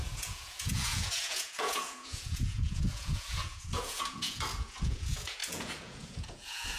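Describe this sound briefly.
Steel finishing trowel scraping joint compound onto drywall in repeated irregular strokes.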